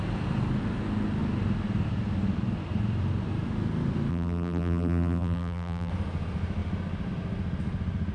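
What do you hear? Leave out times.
Road traffic on a city street: cars and motorcycles passing, giving a steady rumble of engines and tyres.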